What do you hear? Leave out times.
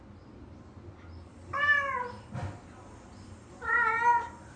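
Domestic cat meowing over and over.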